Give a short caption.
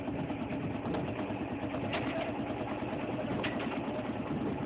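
Field Marshall crawler tractor's single-cylinder two-stroke diesel running steadily at idle, with a few sharp knocks over it.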